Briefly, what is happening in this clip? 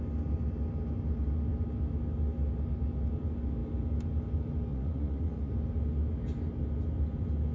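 Jet airliner cabin noise during the climb: a loud, steady low rumble of airflow and engines, with an even hum from the wing-mounted turbofan engines running at climb power.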